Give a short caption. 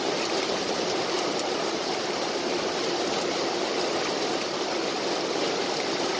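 Steady rain falling on tree foliage and grass, an even hiss with no breaks.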